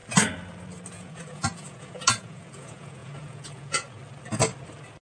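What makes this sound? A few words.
metal spoon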